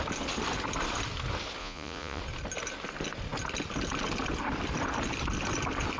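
E-mountain bike riding over rough trail: tyres rumbling on dirt and rock, with the bike rattling and clattering through a string of irregular knocks. It eases off about one and a half seconds in and again near the end.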